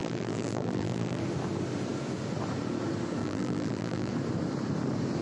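Steady rush of wind buffeting the microphone, mixed with the running noise of a motorcycle on the move.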